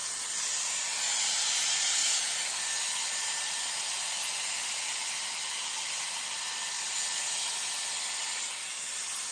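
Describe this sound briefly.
Dyson Airwrap hair styler blowing air through a brush attachment: a steady rushing hiss that swells a little now and then as it is worked through the hair.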